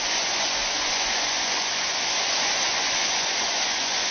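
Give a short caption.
Waterfall rushing: a steady, dense roar of falling water.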